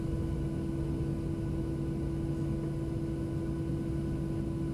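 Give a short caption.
Cabin noise of a Boeing 737-700 taxiing: the CFM56 jet engines run at low taxi power as a steady hum.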